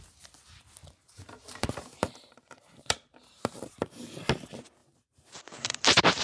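Handling noise of a handheld camera being moved about and covered: scattered clicks and knocks, with a loud stretch of fingers rubbing and scraping over the microphone about five and a half seconds in.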